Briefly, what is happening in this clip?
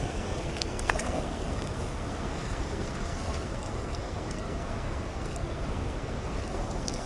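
Steady rushing of a fast river current, mixed with wind on the microphone, with a few faint clicks.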